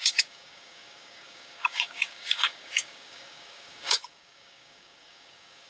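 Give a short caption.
Typing on a computer keyboard: two quick runs of keystrokes.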